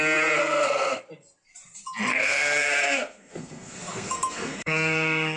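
Sönmez sheep bleating: three long, drawn-out bleats a couple of seconds apart, with soft rustling between the second and third.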